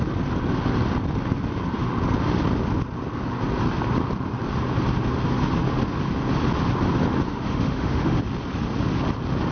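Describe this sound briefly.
Motorcycle cruising at freeway speed: a steady engine note under a constant rush of wind and road noise.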